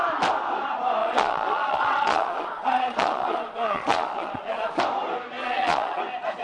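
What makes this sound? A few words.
chest-beating crowd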